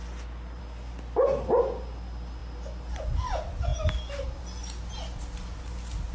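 A dog gives two short, loud barks about a second in, then several whining whimpers that slide down in pitch.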